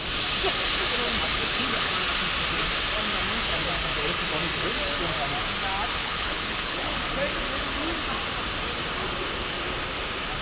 dresden, main station, main hall
announcements, steps and rolling suitcases in dresden main station
while trains drive in and out
soundmap d: social ambiences/ listen to the people - in & outdoor nearfield recordings
15 June 2009, ~10:00